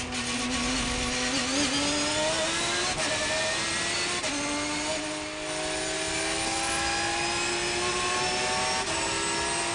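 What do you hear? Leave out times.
Porsche race car engine heard from inside the cockpit, accelerating hard through the gears, its pitch climbing and dropping at each of several upshifts.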